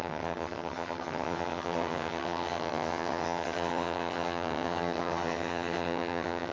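Street traffic noise, with a small car driving slowly past close by and the noise swelling a little in the middle. A short, sharp high squeak comes near the end.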